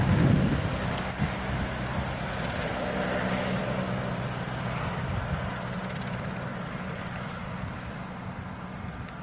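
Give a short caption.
Helicopter running close by, with a steady rotor beat and a high steady whine, as it lifts off a grassy slope and flies away.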